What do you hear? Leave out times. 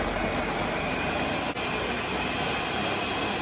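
Countertop blender switching on sharply and running at high speed, puréeing tomatillos, serrano chiles, onion and garlic with water into a green salsa.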